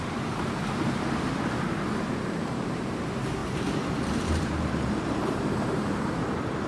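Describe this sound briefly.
Street traffic noise: a steady hum of passing vehicles.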